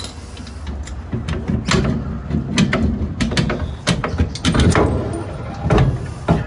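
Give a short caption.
Irregular metal knocks, clanks and scraping as a caravan's brake drum is worked off the axle hub and the brake shoes and backing plate are handled.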